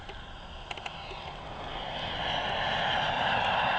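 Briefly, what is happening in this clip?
Boomerang Sprint radio-controlled model jet's turbine engine running as the plane makes a low pass.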